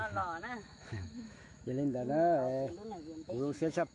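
People talking, loudest about halfway through, over a steady high-pitched drone of insects.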